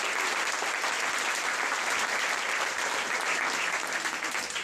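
Crowd applauding, dense clapping that thins out just at the end.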